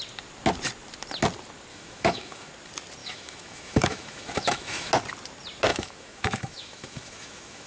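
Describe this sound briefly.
Machete chopping into a wooden branch.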